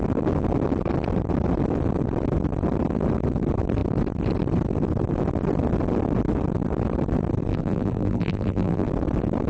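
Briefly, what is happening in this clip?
Steady wind roar and buffeting on the microphone of a wing-mounted camera as a hang glider flies through the air.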